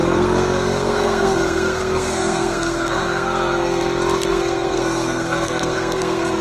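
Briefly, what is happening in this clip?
Polaris RZR XP 1000's parallel-twin engine revving under load as the side-by-side churns through a deep mud hole.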